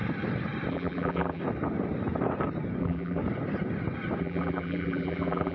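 Motorcycle riding along at speed: the engine running steadily under heavy wind rushing over the microphone.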